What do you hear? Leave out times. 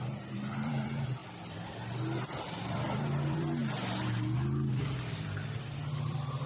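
Off-road SUV driving through muddy puddles on a dirt track, its engine revving up and down over the rush of tyres and splashing water.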